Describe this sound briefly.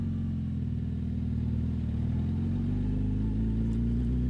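Suzuki Hayabusa's inline-four engine running.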